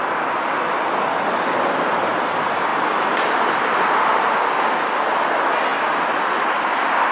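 Road traffic noise: cars passing on a city street, a steady rushing hum that swells a little around the middle and again near the end.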